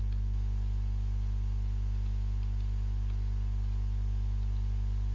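Steady electrical mains hum, a low buzz at about 50 Hz and its multiples, with a couple of faint clicks.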